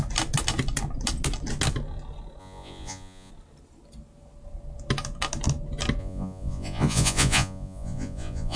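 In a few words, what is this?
plastic parts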